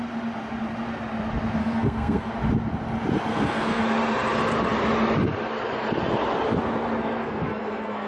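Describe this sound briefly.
A car passing on the road.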